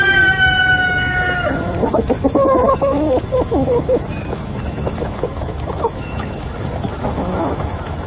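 Chickens: a rooster's crow ending in one long held note that cuts off about one and a half seconds in, followed by a quick run of clucks and then softer, scattered clucking.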